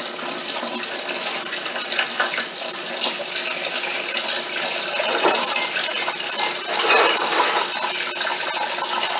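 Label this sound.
water tap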